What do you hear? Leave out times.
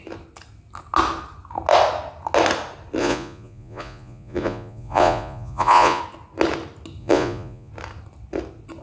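A person biting off and chewing pieces of a hard white chalk-like stick: sharp, dry crunches in quick clusters, with quieter chewing between them.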